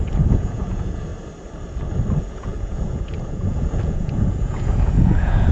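Wind buffeting the microphone: a gusting low rumble, with a few faint light clicks.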